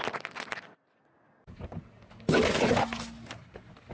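Cherry tomatoes bursting under a rolling car tyre, a dense crackle that stops about a second in. After a short silence, a loud crunch lasting about a second as the tyre flattens a wrapped cardboard gift box.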